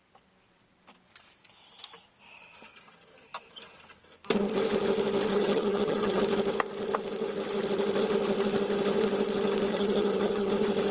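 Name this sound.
lathe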